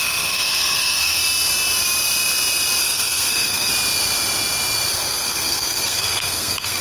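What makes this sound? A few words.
RC helicopter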